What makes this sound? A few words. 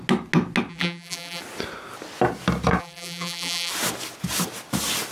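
chisel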